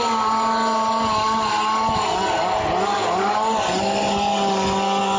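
Two-stroke chainsaw running at high revs while cutting through a tree limb, a steady high engine note that wavers up and down around the middle and then settles a little lower.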